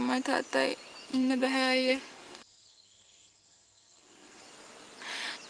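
A woman's voice speaking for about two and a half seconds, then an abrupt drop to a quiet outdoor background with faint insect sounds, broken by a brief soft swish of noise near the end.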